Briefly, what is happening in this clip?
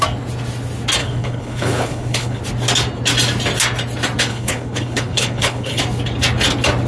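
Aluminium soda cans clinking and knocking against each other and the metal column dividers of a vending machine as they are pulled out and loaded back in by hand, in irregular clicks and knocks.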